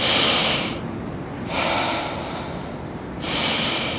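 Slow, deep breathing: a long breath in, a breath out about a second and a half later, and a second breath in near the end.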